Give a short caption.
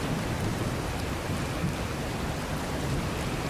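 Steady rain falling as an even hiss, with a deep low rumble of thunder swelling and easing underneath.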